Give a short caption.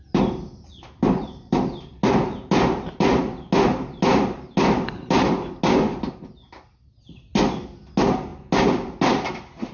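Hammer driving nails into corrugated metal roofing sheets, fastening them down so the wind can't lift them.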